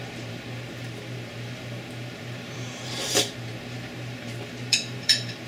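A steady low hum throughout, with one short slurp of soup from a spoon a little past halfway and two faint clicks near the end.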